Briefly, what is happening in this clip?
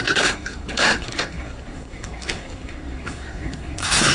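Manual tile cutter scoring a ceramic tile.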